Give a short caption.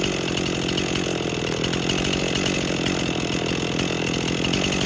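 Stihl MS260 two-stroke chainsaw being pull-started.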